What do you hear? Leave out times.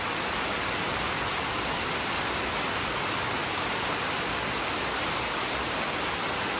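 Heavy rain pouring steadily, an even hiss.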